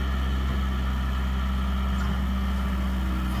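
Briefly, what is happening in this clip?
Bobcat 843 skid-steer loader engine idling.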